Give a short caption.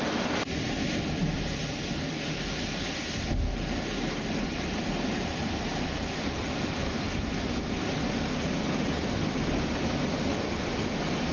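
Loud, continuous rush of storm surf breaking and surging against harbour and sea walls, with seawater pouring over a sea wall and wind buffeting the microphone. The mix shifts abruptly a few times.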